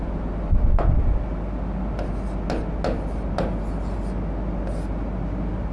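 Pen writing on an interactive display board: a series of short sharp taps and ticks as the strokes are made, with a low thump about a second in, over a steady low hum.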